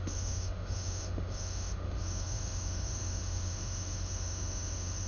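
A butane lighter hissing as it lights a pipe of weed: three short bursts, then one long steady hiss held for about three and a half seconds.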